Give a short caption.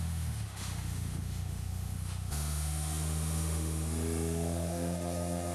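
A car engine catching as it starts.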